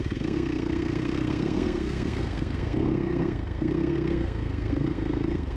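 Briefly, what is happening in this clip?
Enduro motorcycle engine running on a trail ride, the throttle opening and closing over and over, with short knocks and rattles from the bike on rough ground.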